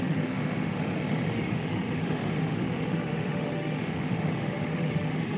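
Combine harvester running at a steady drone, heard from inside its cab.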